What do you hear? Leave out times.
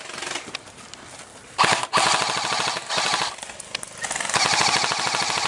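Airsoft rifle firing full-auto, several bursts of rapid shots in quick succession.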